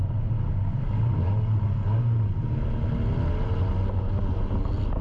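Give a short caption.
Compact demolition derby car's engine running hard and revving up and down, heard from inside the car, with a few brief knocks and clatters.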